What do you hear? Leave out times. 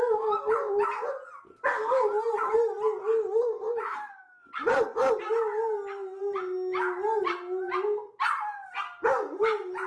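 A Labrador mix and two small dogs howling together in long, wavering notes, with short barks and yips mixed in; the chorus breaks off briefly several times and starts up again. They are howling in protest at a package delivery.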